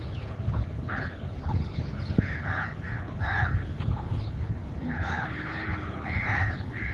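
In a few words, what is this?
crow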